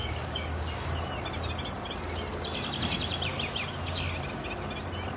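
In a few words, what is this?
birds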